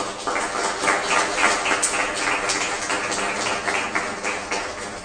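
Audience applauding: a burst of clapping that starts at once and dies away near the end.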